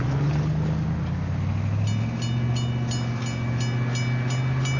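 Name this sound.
crossing bell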